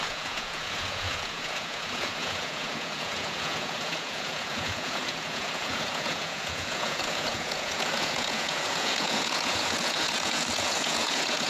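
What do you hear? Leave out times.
HO scale model freight train running on Kato Unitrack.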